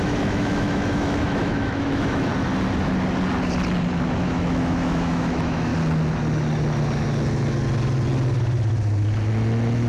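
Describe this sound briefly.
Snowmobile engine running at speed along a groomed trail.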